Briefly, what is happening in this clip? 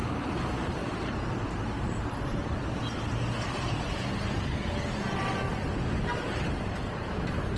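City road traffic: cars and a minibus driving past, a steady rumble of engines and tyres.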